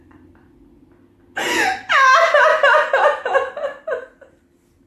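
A young woman laughing hard. It starts about one and a half seconds in with a breathy rush, then a run of high, pulsed laughs that fall in pitch and die out a little before the end.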